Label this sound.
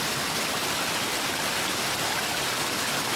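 water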